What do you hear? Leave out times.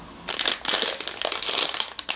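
Crinkling and tearing of foil-lined Magnum ice cream wrappers being peeled open one after another, with fingernails tapping and scratching on a foil-covered tray.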